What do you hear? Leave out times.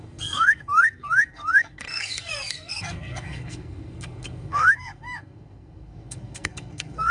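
Alexandrine parakeets calling: loud rising squawks in short runs of two to four, with softer chatter and clicks between them.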